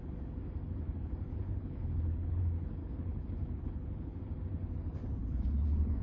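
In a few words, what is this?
bus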